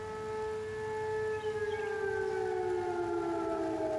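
Sterling M-10 8/16-port fire siren sounding from a distance, echoing off the opposite hill: a steady two-tone wail that begins to wind down and fall in pitch about one and a half seconds in.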